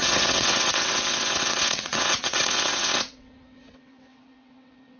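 MIG welder arc laying a quick tack weld that joins a steel hinge leaf to a steel mounting plate, running with a steady crackle for about three seconds and then cutting off abruptly. A faint steady hum remains afterwards.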